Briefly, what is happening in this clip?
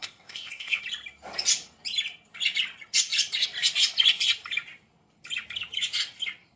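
Budgerigars chirping and chattering in quick, irregular bursts, with many short clicks among the calls.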